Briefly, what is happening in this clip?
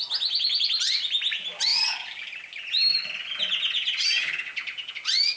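Male domestic canaries singing: long, continuous rolling trills laced with many quick, sharp sweeping notes.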